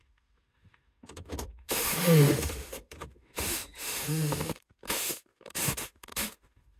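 A small driver backing out the 7 mm screws that hold the metal top radio bracket in place: several short bursts of tool noise with brief pauses between them, starting about a second in.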